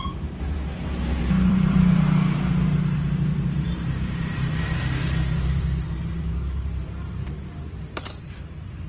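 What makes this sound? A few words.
vehicle engine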